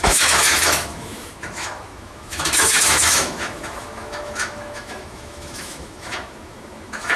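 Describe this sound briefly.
An animal scratching inside a metal wood-stove pipe.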